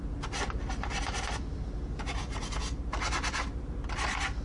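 Blending brush rubbing quickly back and forth over a plastic scale model's surface, working oil paint into the panel lines. The strokes come in short bursts with brief pauses between.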